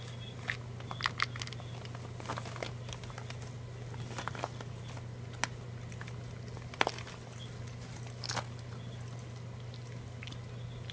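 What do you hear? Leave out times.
A cat at a mouse-shaped plastic treat ball filled with dry kibble.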